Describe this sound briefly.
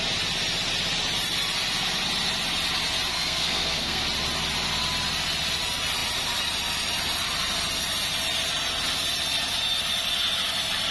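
Band sawmill running with its blade cutting lengthwise through a joar log: a steady mechanical drone.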